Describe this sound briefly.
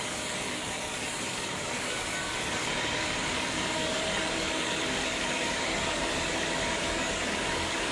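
Vertical band sawmill running steadily, its blade cutting lengthwise through an old teak log. The noise shifts in tone a few times as the cut goes on.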